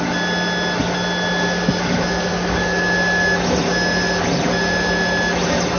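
Lulzbot TAZ 5 3D printer printing: its stepper motors whine at a steady pitch in short stretches, stopping and starting as the print head and bed move, over a steady low hum.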